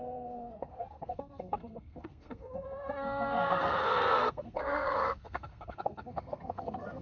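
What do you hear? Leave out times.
A backyard flock of hens and roosters clucking and calling constantly.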